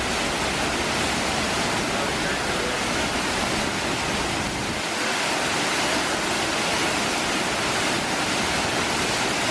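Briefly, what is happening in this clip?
Fast white water of a mountain stream pouring over rocks at the base of a waterfall: a loud, steady rushing.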